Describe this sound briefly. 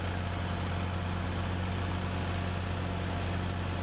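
Ford 4610 tractor's diesel engine running hard in deep mud.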